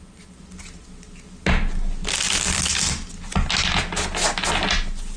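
A tarot deck being shuffled by hand: a sharp tap of the deck, then two quick spells of rapid card shuffling, the second starting with another tap.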